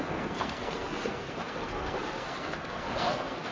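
Steady rush of river whitewater rapids, with some wind noise on the microphone.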